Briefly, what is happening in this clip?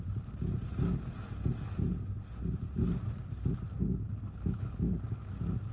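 Gusty storm wind buffeting the microphone: a loud, rapidly fluttering low rumble, with a faint hiss of rain over it.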